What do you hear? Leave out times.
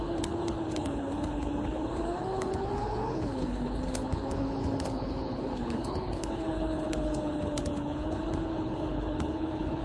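Mercedes-Benz OC500LE city bus on the move, heard from on board: a whine from the drivetrain that rises as the bus gathers speed and drops abruptly several times at gear changes, over a steady engine and road rumble, with light rattling ticks.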